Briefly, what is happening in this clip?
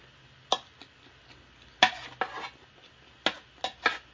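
A wooden spoon knocking and scraping against a metal tray while scooping fried rice: a single click.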